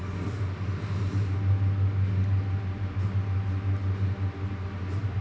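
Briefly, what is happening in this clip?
Steady low hum of room noise, with a few light clicks as a small screwdriver works screws on a plastic drone frame.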